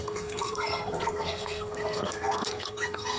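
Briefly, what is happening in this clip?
Cooked shellfish (red claws and shrimp) being cracked and picked apart by hand: a run of irregular small clicks and crackles, over a faint steady hum.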